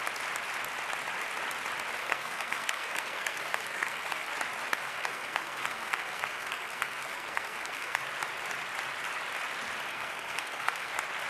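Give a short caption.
Audience applauding.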